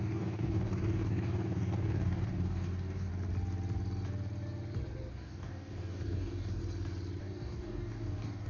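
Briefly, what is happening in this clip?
DuroMax XP35HPE 999cc V-twin engine running steadily through its custom exhaust.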